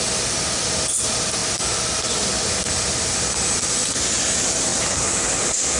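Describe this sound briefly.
Fanuc industrial robot arm moving through its fuse-handling routine: a steady mechanical hum with a faint steady tone. Several brief, high, sharp hisses or clicks are spread through it.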